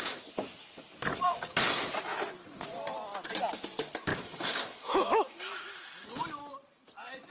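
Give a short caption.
A BMX crash on a wooden ramp.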